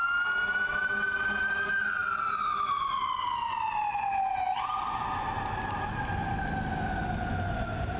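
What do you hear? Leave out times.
Fire apparatus sirens wailing. The pitch sweeps up quickly.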